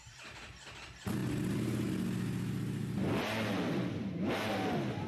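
A motor vehicle's engine revving hard. It comes in suddenly about a second in, then its pitch dips and climbs several times in quick blips near the end before cutting off abruptly.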